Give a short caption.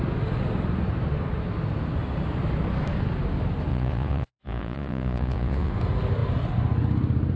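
Street traffic noise.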